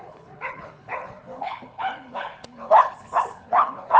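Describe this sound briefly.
A dog barking and yipping rapidly, over and over.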